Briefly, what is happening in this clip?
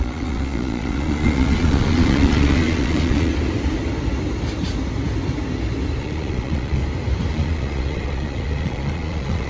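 Freight train passing close by, hauled by an EF65 electric locomotive.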